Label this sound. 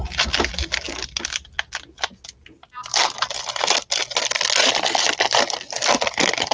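card pack wrapper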